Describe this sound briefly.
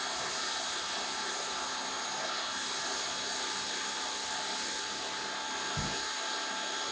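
Pressure washer running with a Chemical Guys Big Mouth foam cannon fitted, spraying foam onto a truck's body: a steady motor whine over a hissing spray.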